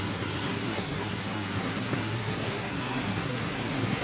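Traffic noise from motorbikes and a minibus idling and pulling away: a steady low engine hum under road noise.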